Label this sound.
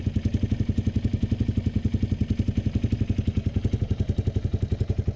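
motorcycle exhaust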